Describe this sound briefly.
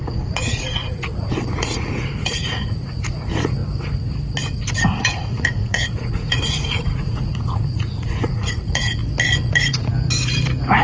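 Spoon clinking and scraping against a plate in repeated short strokes as someone eats, with insects chirping steadily in the background.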